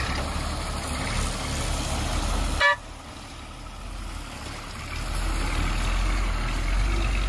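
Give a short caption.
Heavy diesel engine of construction machinery, an excavator or dump truck, running under load with a strong low engine sound that swells and eases.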